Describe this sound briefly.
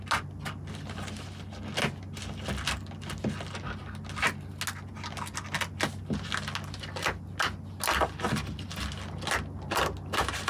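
Black plastic wrapping being torn and pulled off a cardboard box by hand: an irregular run of sharp crackles and snaps.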